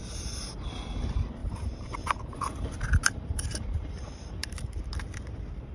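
Oyster shell being pried open and scraped with a small metal utensil: a scattering of sharp clicks and scrapes of shell on shell and metal, over a steady low rumble.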